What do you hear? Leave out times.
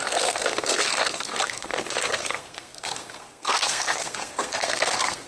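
Foil wrapper of a cream cheese brick crinkling as it is peeled open by hand, in several stretches with short pauses between.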